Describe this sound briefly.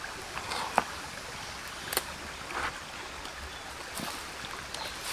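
Shallow stream running steadily, with a few sharp clicks and light rustles over it.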